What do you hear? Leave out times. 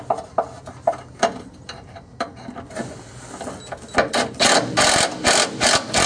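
DeWalt cordless impact tool driving the bolts of a steel skid plate, running in several bursts, with single clicks and knocks between them.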